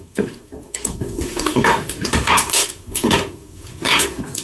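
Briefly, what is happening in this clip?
Small metal clicks and knocks of a screwdriver working screws on an air stapler's body.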